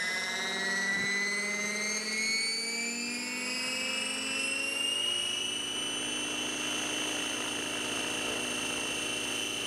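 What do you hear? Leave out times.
MD500 helicopter's turbine and rotor spooling up.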